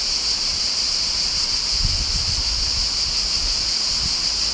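Steady high-pitched insect chorus, with wind buffeting the microphone for a second or two around the middle.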